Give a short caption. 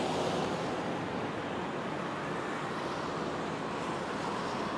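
Motor traffic passing along a road.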